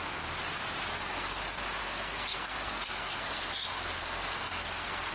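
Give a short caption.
Steady rain falling, an even hiss of rain on the ground, with a few brief high-pitched ticks scattered through it.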